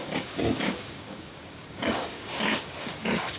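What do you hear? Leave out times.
Wild boar sow and her striped piglets grunting and squealing while the piglets suckle: a run of short, irregular calls, some higher-pitched than others.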